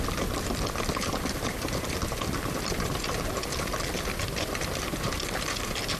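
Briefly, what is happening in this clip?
Hooves of many Icelandic horses moving fast on a gravel track, making a dense, rapid, steady clatter.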